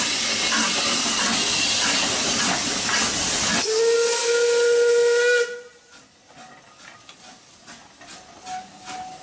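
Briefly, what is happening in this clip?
Beyer Peacock 2-4-0 tank steam locomotive hissing steam as it moves off.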